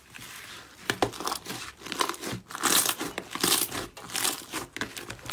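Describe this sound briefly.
Hands poking, squeezing and kneading slime.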